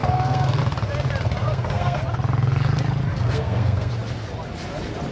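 A nearby engine running steadily with a low hum under voices, dropping away about four and a half seconds in.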